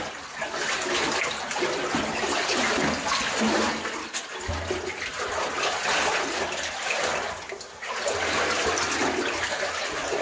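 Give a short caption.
Wellington boots wading through deep water, splashing and sloshing with each stride.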